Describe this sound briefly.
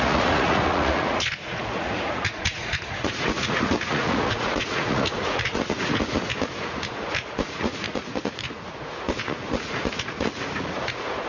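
Professional firework display.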